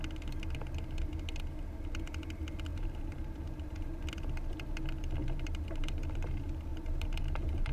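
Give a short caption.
Car driving at low speed, heard inside the cabin: a steady low rumble of road and engine with frequent small clicks and rattles throughout.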